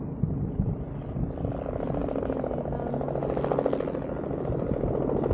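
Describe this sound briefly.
A steady low engine drone with a constant hum, swelling and easing a few times.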